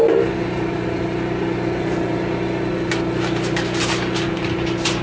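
Enamelled lid of an electric roaster oven clanks as it is lifted off, with a brief ring, then aluminium foil crinkles a few times as it is peeled back. A steady hum runs underneath.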